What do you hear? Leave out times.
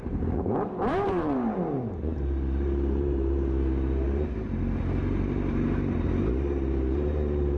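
Honda CBR1000RR-R SP's inline-four engine idling.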